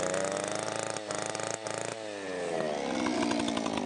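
Gas chainsaw engine running at high revs, its pitch dropping and wavering about two seconds in as the revs fall.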